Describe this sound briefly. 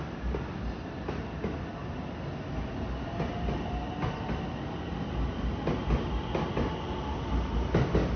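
A 2016-built JR West Shinkaisoku electric train pulling out of the station.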